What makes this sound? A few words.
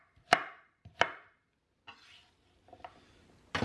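knife chopping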